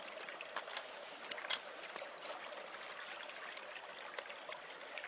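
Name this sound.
creek water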